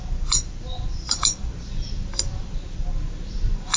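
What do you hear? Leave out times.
Computer mouse clicking: faint, short clicks at irregular intervals, some in quick pairs.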